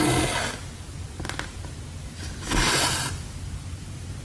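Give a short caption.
Cotton embroidery thread drawn through 14-count cross-stitch fabric.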